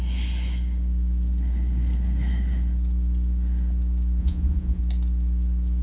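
Steady low electrical hum, with faint soft rustling of a deck of oracle cards being shuffled by hand and a few light clicks near the end.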